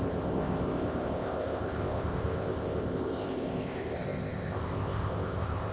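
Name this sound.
airboat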